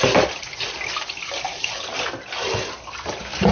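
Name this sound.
water tap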